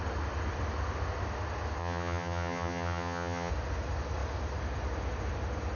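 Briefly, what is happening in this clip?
Intermodal freight train's container cars rolling across a steel girder bridge.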